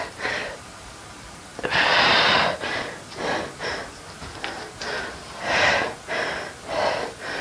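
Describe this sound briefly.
A woman breathing hard from exercise.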